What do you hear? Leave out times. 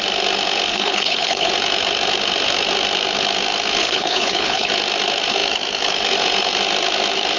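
Tamiya Ford F350 RC truck's electric motor and gearbox whining steadily under way, with the plastic body rattling and tyres crunching over wet gravel, picked up by a camera mounted on the truck itself.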